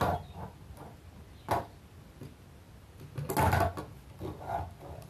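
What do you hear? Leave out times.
Plastic K'nex rods and connectors clicking and snapping together as pieces are fitted by hand: a handful of separate sharp clicks.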